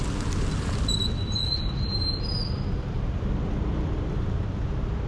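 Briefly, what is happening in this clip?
Road traffic heard from a motorbike riding through heavy city traffic in the rain: a steady low rumble of engines and road noise.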